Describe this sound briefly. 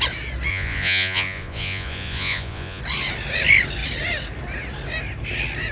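Birds calling over small waves lapping and splashing irregularly on the shore, with a steady low rumble underneath.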